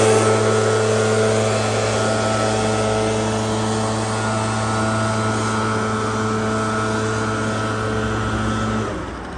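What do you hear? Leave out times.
Petrol backpack leaf blower engine revved up and down with the throttle.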